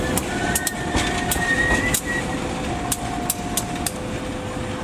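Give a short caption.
A KAI GE diesel-electric locomotive moving slowly past, with sharp wheel clicks and a brief rising wheel squeal.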